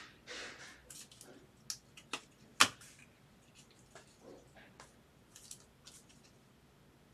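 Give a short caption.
Trading cards being handled on a desk: scattered faint clicks and taps.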